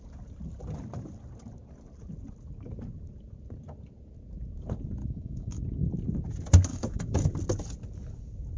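Low rumble of wind and water around a small open boat, with a quick flurry of knocks and taps on the boat about six and a half seconds in, the loudest a single sharp knock, as a freshly caught grouper is handled and put down on the deck.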